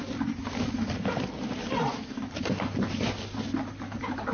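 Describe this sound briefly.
Chickens calling in short, scattered calls.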